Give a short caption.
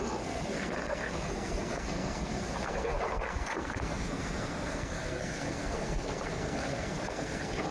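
Shallow stream water running steadily, with wind rumbling on the microphone. Several times, a plastic toy truck splashes and tumbles in the water.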